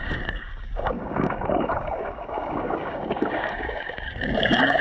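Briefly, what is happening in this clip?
Muffled sloshing and gurgling of seawater around a submerged camera during snorkeling, in uneven surges.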